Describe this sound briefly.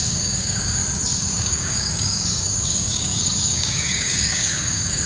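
Tropical forest ambience: a steady high-pitched insect drone with runs of fast, pulsing insect chirps, over a low steady rumble.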